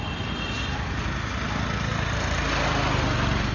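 Street traffic noise with a motor vehicle's engine running, growing louder from about two seconds in.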